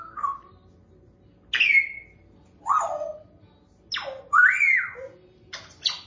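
Pet parrot calling: a string of loud squawks and whistled calls, several sliding down in pitch, then a quick run of short calls near the end.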